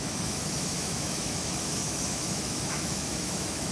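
Steady low rumbling noise of wind buffeting the microphone on an open rooftop, over the distant hum of a city.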